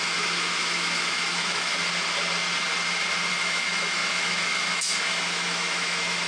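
Elegoo FDM 3D printer running, its fans making a steady hiss with a low hum and a thin high tone. There is one brief click about four and a half seconds in.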